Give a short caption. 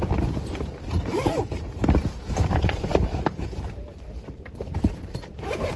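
Wood fire in a box stove crackling with scattered sharp clicks, over a low rumble. Several short calls that rise and fall in pitch come through in the background.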